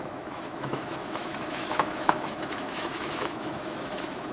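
Hands handling a football-boot box: tissue paper and packaging crinkling, with a few sharp knocks and clicks, over a steady background hiss.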